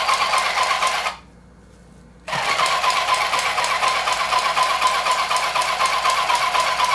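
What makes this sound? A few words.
sewing machine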